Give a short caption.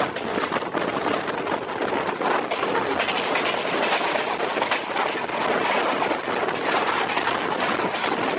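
Train running at speed on the track: a steady loud rush of wheels on rails, with irregular clatter.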